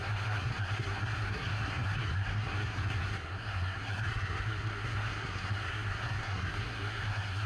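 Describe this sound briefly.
Triumph Tiger motorcycle engine droning at a steady cruising speed on a gravel road, heard from a helmet-mounted camera, with wind noise over the microphone.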